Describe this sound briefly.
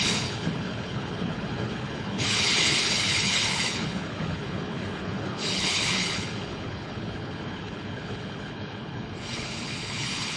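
KTM Komuter electric train running past with a steady rumble of wheels on rail.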